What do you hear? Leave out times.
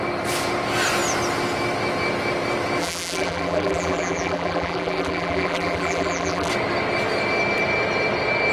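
Class 66 diesel-electric locomotive's two-stroke V12 diesel running as it slowly hauls a train, growing steadily louder as it approaches. A steady high wheel squeal comes from the curved track.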